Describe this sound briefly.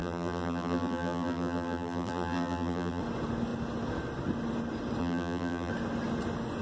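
Double-stack intermodal container train rolling past at close range: a steady rumble of steel wheels on rail, with a constant low hum underneath.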